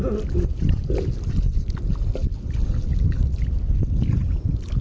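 Wind buffeting the microphone, with bare feet splashing through shallow water over the tidal flat.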